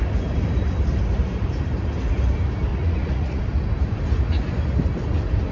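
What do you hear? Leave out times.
Freight train of hopper cars rolling past: a steady low rumble of steel wheels on rail, with a couple of brief faint high-pitched ticks.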